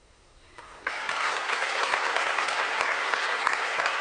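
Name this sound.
applause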